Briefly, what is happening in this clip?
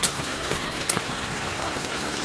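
Heavy rain pouring onto a flooded street: a dense hiss of drops with scattered sharp ticks.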